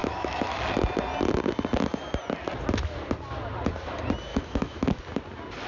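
A rapid, irregular string of sharp pops and cracks, several a second, with people's voices behind.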